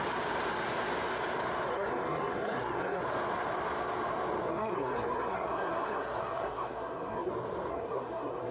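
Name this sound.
water jet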